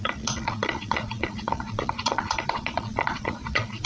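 Spoon stirring a thick powdered-sugar glaze in a white ceramic bowl, clicking quickly and irregularly against the bowl.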